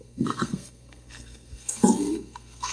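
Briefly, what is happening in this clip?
A cardboard box and a printed paper sheet being handled on a table: a few short, irregular rustles, scrapes and knocks.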